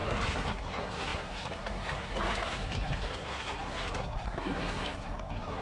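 Steady rush of moving water with scattered small splashes and knocks.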